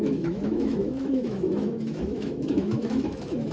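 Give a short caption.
Racing pigeons cooing together in a loft: many low coos overlapping without a break.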